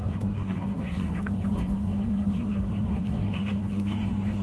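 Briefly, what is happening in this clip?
A large flock of broiler chickens clucking and calling continuously, many short calls overlapping, over a steady low hum.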